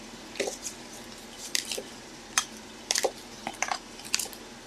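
Trading cards in hard plastic holders clicking and tapping against each other and the table as they are handled and set down: a dozen or so short, irregular clicks.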